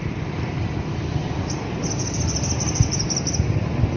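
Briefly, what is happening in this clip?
Outdoor ambience: a steady low rumble under a few short, high bird chirps.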